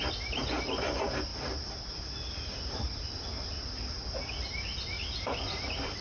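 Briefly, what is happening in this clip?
Metal hand file scraped back and forth against the edge of a car's bumper at the wheel arch, in runs of quick strokes broken by short pauses.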